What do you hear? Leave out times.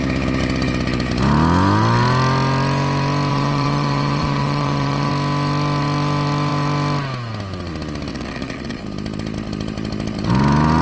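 Tanaka 20cc two-stroke brush cutter engine pull-started with a couple of short pulls.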